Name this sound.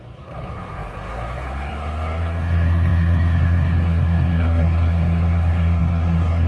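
track loader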